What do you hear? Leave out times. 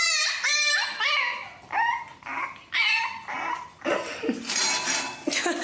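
Puppies whining and yipping: a run of high, wavering cries and short yips.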